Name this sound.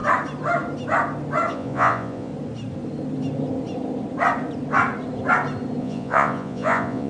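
dog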